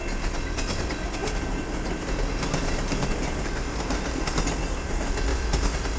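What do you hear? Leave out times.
Freight train cars, including a string of CP Rail camp cars, rolling past at steady speed: a continuous low rumble of steel wheels on rail with a constant patter of clicks.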